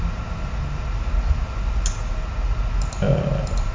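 Computer mouse clicks. There is a single sharp click about two seconds in, then a quick run of three or four near the end, over a faint steady hum.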